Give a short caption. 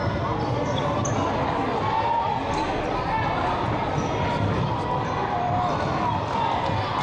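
Youth basketball game on a hardwood gym floor: the ball being dribbled in irregular low thuds, under a continuous mix of voices from players, benches and spectators.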